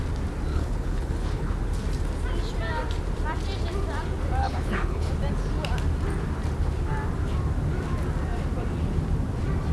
Langel Rheinufer, Köln, Deutschland - Eine Mutter mit Kind und Hund, im Hintergrund ein Schiff
Am Rheinufer, etwa 3-4 Meter oberhalb des Strandes aufgenommen. Eine Frau mit Kind und Hund spielen am Wasser. Im Hintergrund rauscht ein Rheinschiff.
This recording was done on the bank of the Rhine, about 3-4 meters above the beach. A woman with child and a dog are playing at the water. In the background a sounds a ship.
Cologne, Germany, 9 March